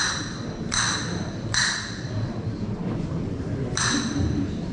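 Castanets struck singly, four sharp clicks spaced unevenly, each with a brief high ring.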